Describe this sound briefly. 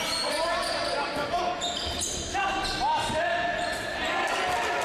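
Basketball game sounds in a gym: the ball bouncing on the hardwood floor, sneakers squeaking in short, high chirps, and players' voices echoing in the hall.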